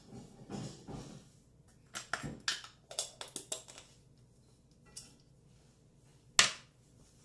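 Small clicks and taps of a cosmetic jar being handled and its lid closed, then one louder sharp clack a little over two-thirds of the way through.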